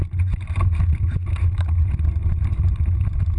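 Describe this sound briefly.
Steady low rumble of wind buffeting an action camera's microphone as it moves quickly along a forest trail, with scattered irregular knocks and rattles from the camera jolting.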